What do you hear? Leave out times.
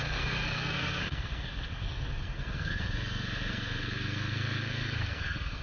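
Honda CB500F parallel-twin motorcycle engine pulling away and accelerating.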